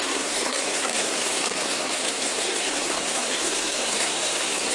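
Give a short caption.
N gauge model trains running on the layout's track: a steady rolling hiss with fine, faint ticking from the small wheels on the rails.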